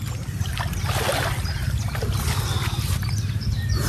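Pond water splashing and sloshing as a man wades waist-deep and moves his arms and legs through it, in a few separate splashes about a second in, midway and near the end. A steady low rumble runs underneath.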